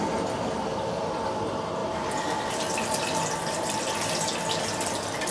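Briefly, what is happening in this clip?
Toilet flushing.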